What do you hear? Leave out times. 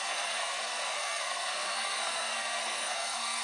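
Electric heat gun blowing steadily, its fan and motor giving a constant hiss with a steady hum, as it heats the aluminium panel to help pull the dent.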